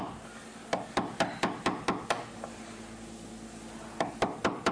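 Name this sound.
screwdriver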